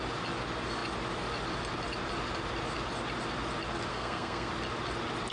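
Chewing with faint small clicks, and a tap of chopsticks against a ceramic rice bowl near the end, over a steady room hum.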